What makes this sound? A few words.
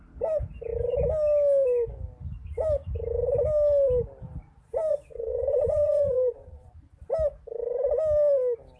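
dove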